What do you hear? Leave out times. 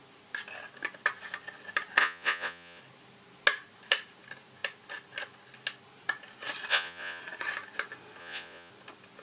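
Small tool clicking, tapping and scraping against the hard plastic parts of a model kit while prying at glued pieces, in irregular clusters of sharp clicks with quiet gaps between them.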